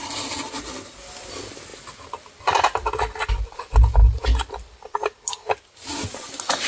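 Fingers pressing printed interior panels into place inside a small model building: scattered scrapes, taps and clicks of the panels against its walls, with a dull thump about three and a half seconds in.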